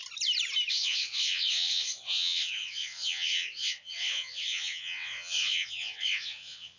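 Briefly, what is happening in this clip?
Common mynas calling.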